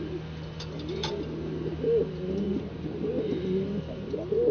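Buchón (pouter) pigeons cooing, with low warbling coos overlapping one another, and two light clicks about a second in.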